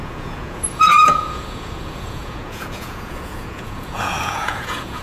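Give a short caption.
Metal spoon and fork on a plate.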